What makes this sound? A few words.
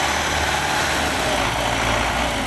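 tractor engine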